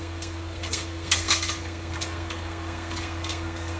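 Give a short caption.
A few faint clicks and scratches.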